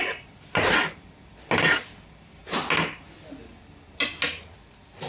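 Large kitchen knife chopping scallions on a wooden cutting board: single sharp knocks roughly a second apart, about eight in all, a few with a short scraping tail.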